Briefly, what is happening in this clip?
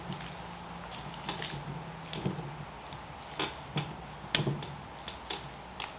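Raw beef cuts being handled on a plastic cutting board: scattered soft wet slaps and knocks as pieces are picked up and set down.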